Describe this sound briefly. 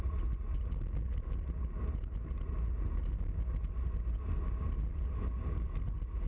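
Wind rushing over an action camera's microphone on a fast road-bike descent: a steady, heavy low rumble.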